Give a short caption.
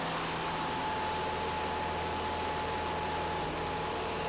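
Motorboat engine running steadily at speed, with water rushing past the hull.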